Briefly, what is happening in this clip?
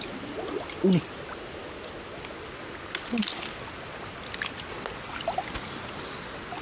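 Shallow stream water trickling steadily.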